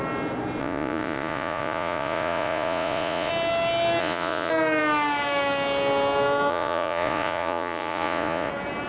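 Electric motor and propeller of a Combatwing XR RC flying wing whining in flight, the pitch rising and falling, loudest about five seconds in.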